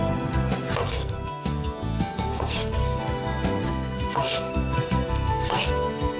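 Chef's knife slicing small strawberries in half on a wooden cutting board: four sharp knocks as the blade goes through and hits the board, spaced a second or more apart.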